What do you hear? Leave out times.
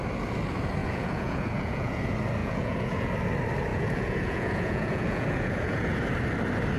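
Long-wand propane torch burning steadily while charring wood trim, its tone sweeping up and down now and then.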